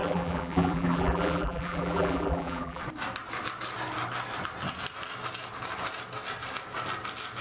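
Hand saw cutting through a wooden plank with quick, regular back-and-forth strokes, most distinct from about three seconds in.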